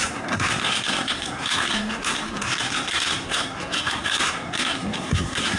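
Rapid, irregular clicking and clacking of a 3x3 speed cube's plastic layers being turned fast during a solve.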